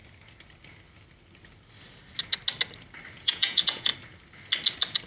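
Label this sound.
exercise wheel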